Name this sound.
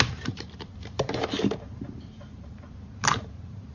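slime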